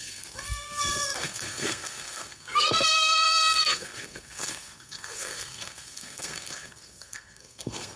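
Goat bleating twice: a shorter, quavering call about half a second in, then a louder, longer call about two and a half seconds in that drops in pitch as it ends. Light clicks and rustles come in between.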